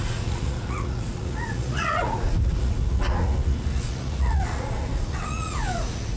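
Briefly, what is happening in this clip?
Young puppy whimpering and yipping in short high cries that bend up and down in pitch.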